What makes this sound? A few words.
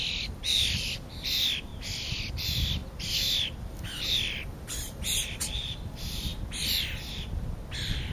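starling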